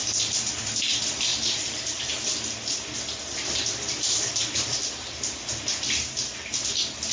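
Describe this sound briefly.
Shower water running.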